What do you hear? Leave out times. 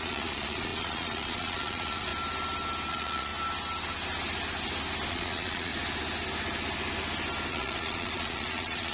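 Vertical band sawmill running steadily, its blade ripping sengon wood planks into battens. It makes a continuous machine drone, with a faint thin whine that comes and goes several times.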